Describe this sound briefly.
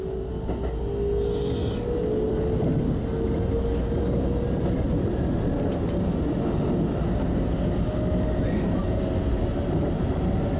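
Keikyu 2100 series electric train accelerating, heard from inside the driver's cab. Its traction motor whine rises in pitch over a steady rumble of wheels on rail, and a fainter whine keeps climbing slowly as speed builds.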